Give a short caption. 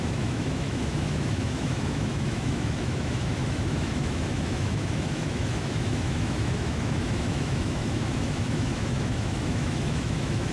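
Waterfall pouring down a rock face onto boulders.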